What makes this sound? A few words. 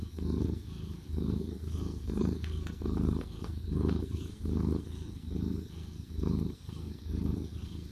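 cat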